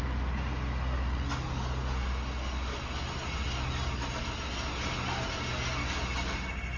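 Motor vehicle engine idling: a steady low hum with a broad wash of noise over it, cutting off suddenly near the end.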